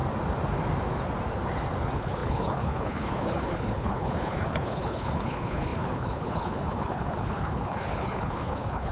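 Steady low outdoor rumble with a few faint, short bird chirps, two of them close together about six seconds in.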